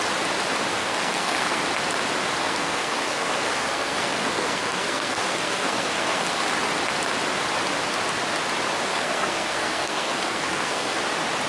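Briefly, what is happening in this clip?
Steady, even hiss with a few faint ticks.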